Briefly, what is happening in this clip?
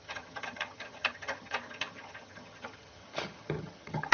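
Small screwdriver driving the bolts that hold an aluminium focuser plate onto a Schmidt-Cassegrain telescope's rear cell: irregular runs of light metal clicks and ticks as the tip seats in the screw heads and the screws turn.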